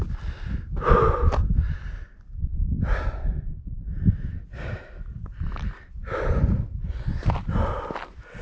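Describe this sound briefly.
A hiker breathing hard from exertion.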